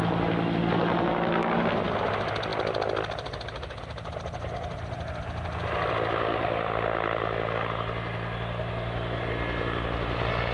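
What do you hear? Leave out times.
Bell AH-1F Cobra helicopter in flight: its two-bladed main rotor beating in a fast, even rhythm over the steady hum of its turboshaft engine.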